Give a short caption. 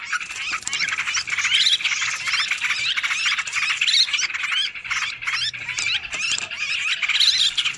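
Yellow-vented bulbuls calling and chattering all at once, many rapid calls overlapping with no pause: a noisy bulbul lure recording of the kind played to draw wild bulbuls in.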